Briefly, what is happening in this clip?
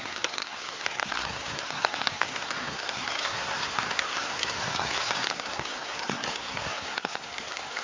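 Steady rain falling, with many separate drops ticking.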